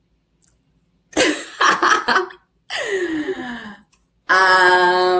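A woman's wordless vocal reaction: after a short pause, a couple of breathy bursts of laughter, then a voiced sigh falling in pitch, then a long, steady held vocal sound near the end.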